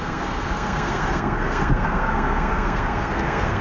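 Steady road traffic noise heard from inside a car, an even rush with no distinct events.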